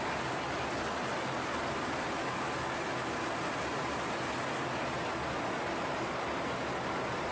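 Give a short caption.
Steady, loud rushing noise of airflow and engines inside the cockpit of an RC-135 in flight, with a faint steady tone running through it.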